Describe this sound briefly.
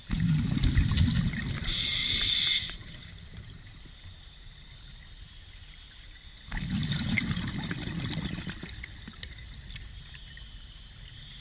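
Scuba diver breathing underwater through an open-circuit regulator: a short hiss on each inhale.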